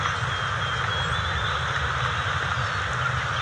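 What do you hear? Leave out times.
Outdoor ambience at a tree-top nest.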